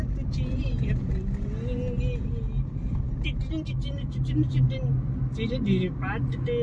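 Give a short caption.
Steady engine and road rumble inside a moving car.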